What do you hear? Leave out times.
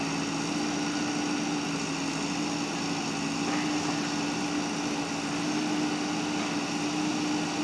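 JCB backhoe loader's diesel engine running steadily at working speed while the backhoe arm is worked, a constant drone with no pauses.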